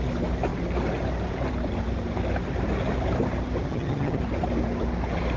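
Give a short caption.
Steady low hum of a small boat's motor, with wind noise on the microphone and a few light knocks.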